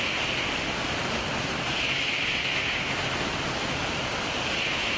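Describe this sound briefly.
Shinkansen bullet trains passing through a station at full speed.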